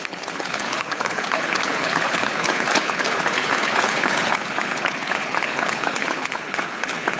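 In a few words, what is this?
crowd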